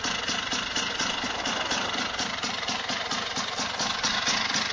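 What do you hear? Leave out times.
Vespa 90's two-stroke Polini 133 cylinder kit with a Polini Banana expansion exhaust, idling steadily on its first run.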